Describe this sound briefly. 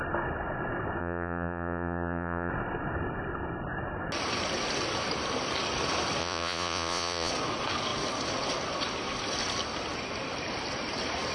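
Running water, a steady rushing hiss, with a few faint clicks over it.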